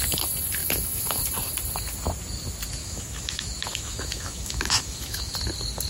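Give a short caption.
A cat chewing dry kibble: faint, irregular crunches.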